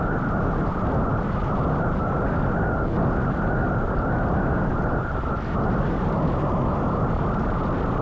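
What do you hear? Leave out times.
Steady rush of wind buffeting an Insta360 X4 camera's microphone while riding a road bike, mostly a low, even rumble.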